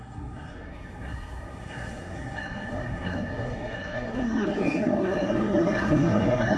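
Commuter train pulling into a station, with a steady high squeal from its wheels as it slows. Its rumble grows much louder about two-thirds of the way through as it draws level.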